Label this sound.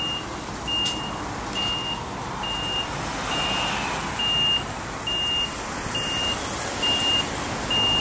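reversing alarm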